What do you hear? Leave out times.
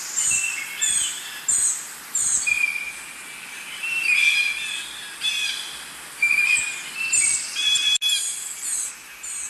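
Birds calling.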